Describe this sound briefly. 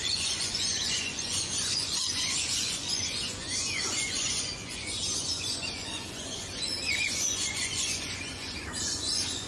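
A dense, continuous chorus of birds chirping and twittering, many short high calls overlapping, with quick rising chirps standing out now and then.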